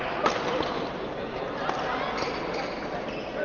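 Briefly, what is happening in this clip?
Badminton hall ambience: scattered sharp clicks of rackets striking shuttlecocks from play around the hall.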